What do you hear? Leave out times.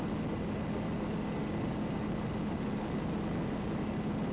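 Tour helicopter's rotor and engine heard on board in flight: a loud, steady drone with a low hum and a thin, constant high whine.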